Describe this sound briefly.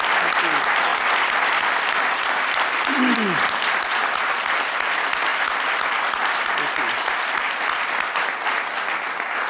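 Audience applauding.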